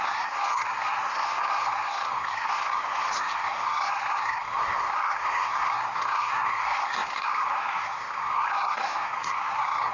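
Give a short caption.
A large flock of sandhill cranes calling together.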